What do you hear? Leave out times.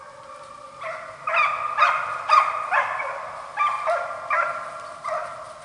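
Deer hounds baying, several drawn-out howling calls overlapping as the pack runs a deer's scent trail.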